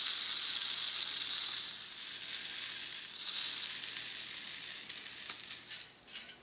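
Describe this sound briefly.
Mixed birdseed poured from a scoop through a plastic funnel into a clear tube bird feeder.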